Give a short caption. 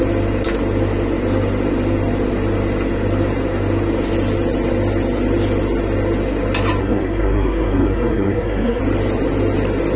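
Steady machine hum beneath a handful of sharp clinks of metal spatulas on the steel cold plate as rolled ice cream is scraped up and packed into a paper cup.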